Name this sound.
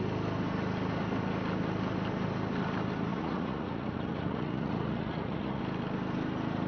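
lawn tractor engine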